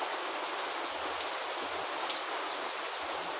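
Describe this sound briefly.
Steady rain falling: an even hiss of many drops, with scattered sharper drop ticks and no let-up.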